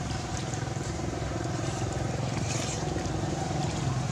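Steady low engine hum with faint scattered clicks over it.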